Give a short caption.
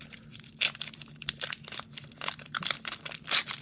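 Foil wrapper of a hockey card pack being torn open and peeled apart by hand.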